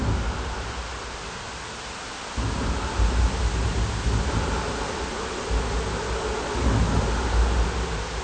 Kiefholzbrücke, Berlin - traffic under bridge, rain
traffic heard under bridge (Kiefholzbrücke)
(Sony PCM D50 internal mics 120°)